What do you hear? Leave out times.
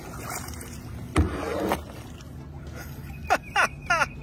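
Kayak paddle strokes splashing in the water.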